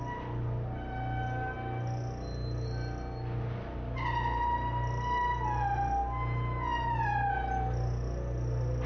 Hinookaissaikyōdanichō, Yamashina Ward, Kyoto, Japon - Kyoto Keage Hydroelectric Power Station
Kyoto (Japon)
Keage Hydroelectric Power Station